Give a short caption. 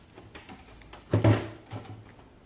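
Irregular sharp metallic clicks and taps of a thin steel tool working at the back of a Miwa DS wafer lock cylinder, handled on a stone bench top.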